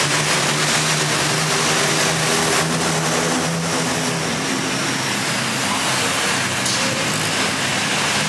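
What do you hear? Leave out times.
Busy city-road traffic running steadily, cars and heavier vehicles passing.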